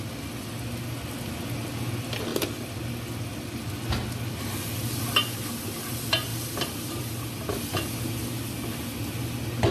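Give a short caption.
Onions and whole spices sizzling in oil in a stainless steel pot, stirred with a wooden spatula that scrapes and knocks against the pot several times.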